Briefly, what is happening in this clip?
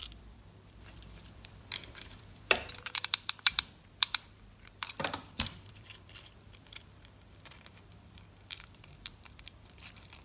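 Fingers handling and pressing glitter foam (foamiran) petals as they are glued together in a ring. Faint, scattered scratchy rustles and small clicks, with a few louder clicks.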